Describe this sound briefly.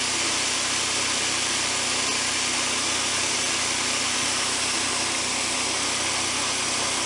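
Water running hard from a fully opened spigot on a well system, a loud, steady hiss that begins the moment the valve is opened. It drains the pressure tank; the system pressure is falling toward the point where the well pump cuts in.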